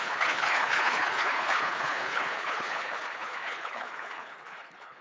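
An audience applauding, loudest in the first couple of seconds and then gradually dying away.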